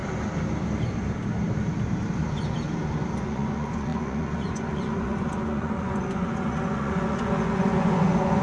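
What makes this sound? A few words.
engine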